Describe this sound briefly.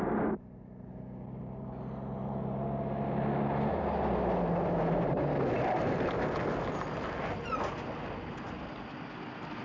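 Motor vehicle engines running and driving by, including an open-top jeep crossing a field.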